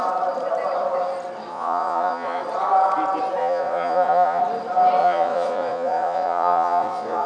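People's voices over a steady held tone that dips briefly twice.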